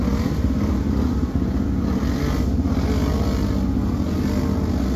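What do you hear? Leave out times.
Can-Am Outlander 570 ATV's V-twin engine revving up and down as it churns through deep mud and water, with mud splashing and clattering over it.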